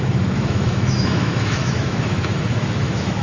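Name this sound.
bird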